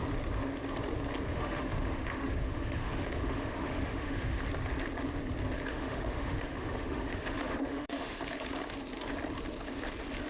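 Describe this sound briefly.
Mountain bike riding along a trail: tyres rolling over the dirt, and wind rumbling on the camera's microphone, with a steady hum and scattered clicks and rattles from the bike.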